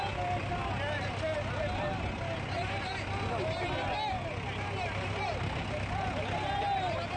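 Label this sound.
tractor engine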